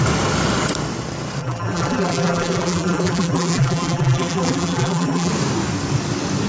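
Street traffic: vehicle engines running in a steady mix of road noise, with a steady high tone that cuts off about a second in.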